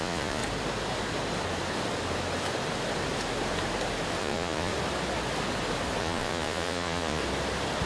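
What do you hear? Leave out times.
Steady rush of whitewater from river rapids and a waterfall, even in level throughout.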